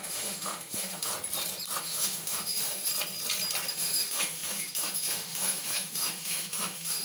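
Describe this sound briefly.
Hand milking a cow: streams of milk squirting from the teats into a partly filled steel bucket, a steady run of short, quick splashes.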